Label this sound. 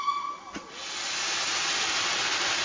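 steam locomotive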